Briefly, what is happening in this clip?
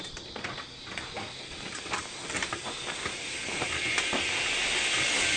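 Scattered clicks and knocks of hands working at a Vespa scooter, over crickets chirping.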